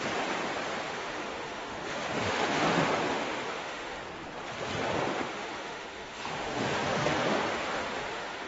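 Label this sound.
sea waves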